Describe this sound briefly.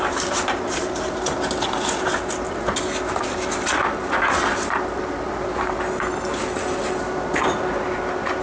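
Small plastic clicks and taps, in irregular runs of quick ticks, as water-level indicators are pressed and twisted into the cell openings of a tubular lead-acid battery, over a faint steady hum.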